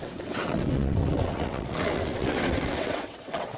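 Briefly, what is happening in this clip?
Wind buffeting the microphone of a camera carried by a skier going downhill, mixed with the hiss and scrape of skis on packed snow.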